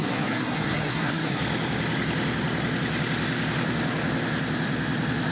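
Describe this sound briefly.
Republic P-47 Thunderbolt's 18-cylinder Pratt & Whitney R-2800 radial engine running at low taxiing power, a steady propeller-driven drone.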